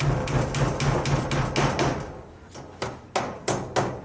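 Hammer blows fastening a perforated metal screen panel onto wooden porch framing: a quick run of strikes, about five a second, then after a pause of about a second, slower single blows near the end.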